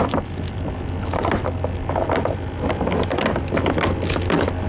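Irregular knocks and rattles on a plastic kayak as a wet cast net is hauled aboard and dropped into the cockpit. A steady low hum runs underneath.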